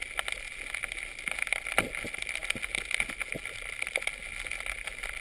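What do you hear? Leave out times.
Underwater ambience picked up by a camera in a waterproof housing.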